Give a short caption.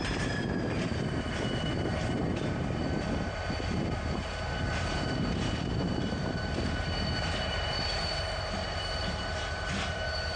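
EMD GP39V diesel locomotive in BN green running by.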